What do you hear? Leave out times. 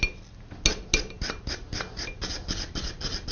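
Blacksmith's hand hammer striking a hot iron horseshoe on an anvil.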